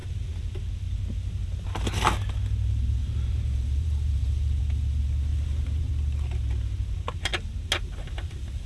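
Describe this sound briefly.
Scattered clicks, scrapes and rustles of hands untangling fishing line and handling tackle, over a steady low rumble.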